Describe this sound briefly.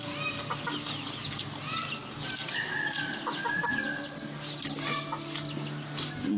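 Chickens clucking faintly, in short calls with a few longer drawn-out ones, mixed with scattered small clicks.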